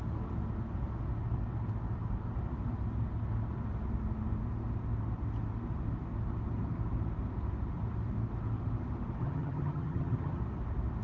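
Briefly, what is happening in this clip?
Steady low rumble of a car driving at highway speed, heard from inside the cabin: engine and tyre road noise.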